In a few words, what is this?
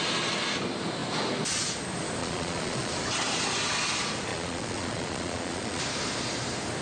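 shirt press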